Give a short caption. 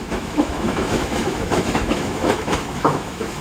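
Continuous hiss of gas from hoses inflating plastic packing bags, with irregular crinkles and slaps of the plastic bags being handled and set down.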